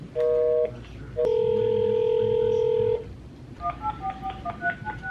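Telephone call tones: two short beeps of a busy signal, a long ringing tone of nearly two seconds, then about a dozen quick touch-tone keypad beeps as a number is dialed.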